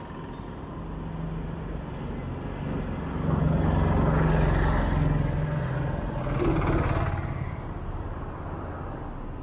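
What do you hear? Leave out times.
Motor vehicles passing along a street over a steady low engine hum.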